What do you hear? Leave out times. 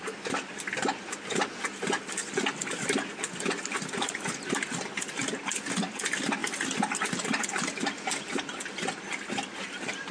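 Asiatic lion lapping water from a stone trough.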